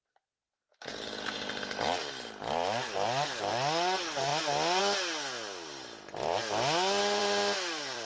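Stihl two-stroke chainsaw running unloaded. It comes in about a second in, is revved up and down several times, then is held at full speed briefly before dropping back toward idle. The freshly refitted chain is being spun hard so that its momentum shears burrs off the drive links that keep it from seating in the bar groove.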